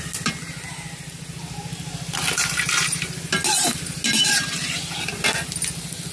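A steel spatula scraping and clinking against a steel kadhai as pieces of homemade papad are stirred and fried in oil, with a light sizzle underneath. The scrapes come in uneven strokes, thickest around the middle.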